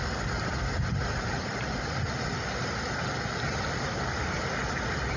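Wind buffeting the phone's microphone: a steady low rumble with uneven flutter, and two brief thumps about a half and two seconds in.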